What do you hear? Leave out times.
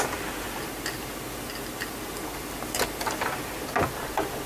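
Light clicks and small knocks as a cable plug is pushed into a Raspberry Pi carrying a Pi1541 adapter board and the board is handled.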